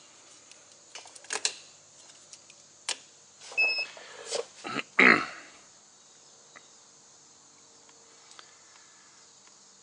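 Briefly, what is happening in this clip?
Clicks and rustles of a handheld battery tester's clamp leads being handled and clipped onto truck battery terminals, quiet and irregular.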